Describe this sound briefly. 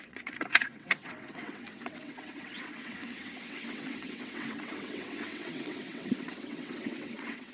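Garden hose spraying water onto the trike's bodywork, a steady hiss and patter of spray.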